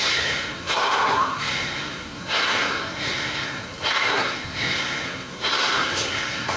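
A man breathing hard in heavy, gasping breaths, about one every second and a half, as he catches his breath hunched over between sets of a thrusters and chest-to-bar pull-up workout.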